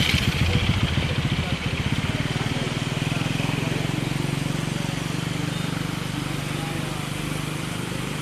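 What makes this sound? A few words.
engine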